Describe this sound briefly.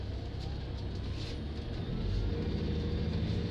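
City bus engine and drivetrain heard from inside the passenger cabin as the bus drives, the engine note building as it pulls away.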